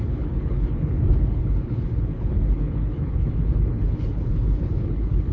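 Steady low rumble of tyres and engine heard from inside a car driving along a paved road.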